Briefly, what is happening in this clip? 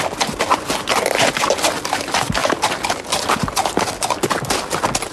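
Horse hooves trotting: a dense, irregular clip-clop of hoof strikes.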